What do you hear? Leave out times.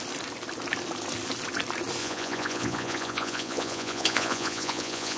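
Thick tomato fish stew bubbling as it simmers in a pan, a steady thick bubbling crackle, with occasional light clicks of a metal spoon as it is stirred gently.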